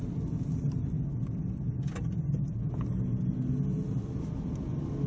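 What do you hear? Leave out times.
Car cabin noise while driving: a steady engine and road rumble, with a few faint ticks and rattles.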